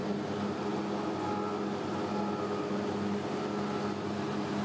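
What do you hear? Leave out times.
Grasshopper 718K zero-turn mower running steadily while mowing grass, its engine a constant loud drone.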